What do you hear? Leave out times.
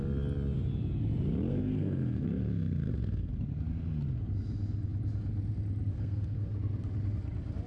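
Honda Transalp V-twin motorcycle engine heard from the rider's seat, revving up and falling back again and again as the bike is ridden slowly on dirt.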